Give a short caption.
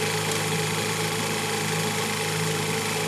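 A boat motor running steadily under way while towing a kayak on a rope.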